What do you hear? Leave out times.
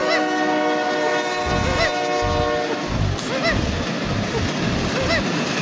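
Diesel locomotive horn blowing long blasts.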